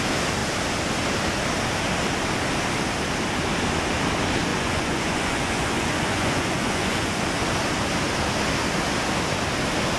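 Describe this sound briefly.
A creek in flood after heavy rain: muddy floodwater rushing and churning over the remains of a breached dam in a loud, steady wash of whitewater.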